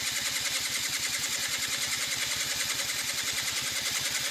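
Electric starter cranking a 1993 Yamaha Razz's 49cc two-stroke moped engine in a steady, rapid, even chug. The cold engine turns over without firing: a cold start after a winter's sitting, with no working choke.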